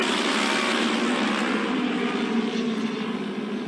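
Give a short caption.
Auto race motorcycles' 600 cc twin-cylinder engines running at speed on the oval during the pre-race trial laps. The engine note rises and falls as the bikes circle.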